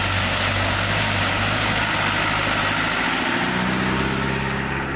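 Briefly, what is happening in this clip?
Land Rover Discovery engine running as the SUV drives through a deep muddy puddle, water splashing and rushing around its wheels.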